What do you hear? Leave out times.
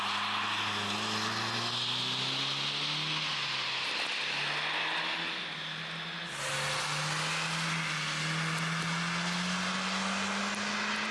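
Peugeot 306 engine revving hard as the car accelerates away, its pitch climbing and stepping down with each upshift.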